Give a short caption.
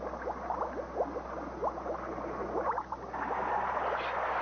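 Sea water in a film soundtrack.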